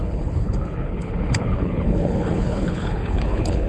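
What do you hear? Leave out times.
Steady low rumble with a few faint clicks scattered through it.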